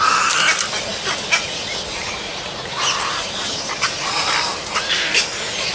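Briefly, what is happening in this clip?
Birds calling, a string of short harsh squawks and chattering notes with scattered sharp clicks, over a steady background hiss.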